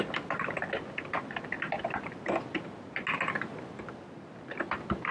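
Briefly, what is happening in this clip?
Typing on a computer keyboard.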